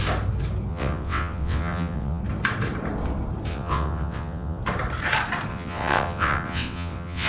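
Soft irregular knocks and taps, about two a second, as pieces of catfish are laid one by one into a plough-disc pan over a layer of vegetables, over a steady low hum.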